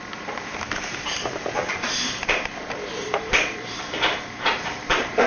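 Scattered light clicks and taps of small plastic toys being handled, a few each second, quiet and irregular.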